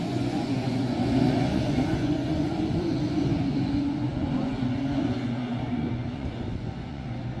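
A pack of racing Simson mopeds, single-cylinder two-stroke engines, revving hard together with wavering pitch. The sound slowly fades as the bikes pull away.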